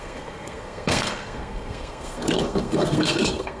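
Cordless drill being handled and set down on a workbench: one sharp knock about a second in, then a run of clicks and clatters. The drill motor is not running.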